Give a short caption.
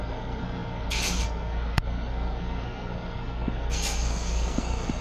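Steady low rumble of a Long Island Rail Road M7 electric railcar, heard from inside its restroom.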